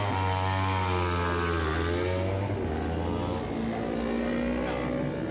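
Several motorcycle engines running, one revving, its pitch dipping and rising, over a steady low engine hum that fades out a little past halfway.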